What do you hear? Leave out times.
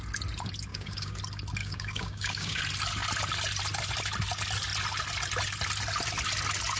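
A filter's water jet pours and splashes onto a freshwater turtle's shell and into the tank water.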